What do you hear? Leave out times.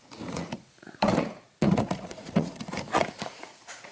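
Sealing tape being pulled off a box.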